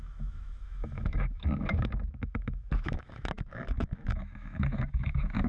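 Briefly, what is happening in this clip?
Low steady rumble of wind and water against a small boat's hull at sea.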